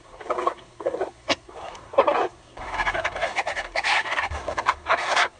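Pencil scratching on a drawing board in short separate strokes, then longer, nearly continuous strokes from about halfway as lines are drawn along a ruler.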